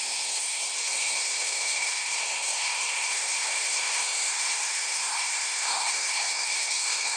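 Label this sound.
angle grinder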